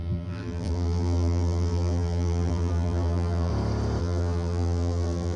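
Sailboat's inboard engine running steadily under load, pushing the boat against a tidal current; a low, even hum that settles in about half a second in.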